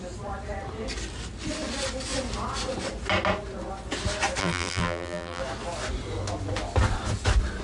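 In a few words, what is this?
spatula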